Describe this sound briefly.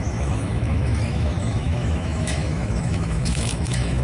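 Severe macaw cracking and crunching peanut shells in its beak.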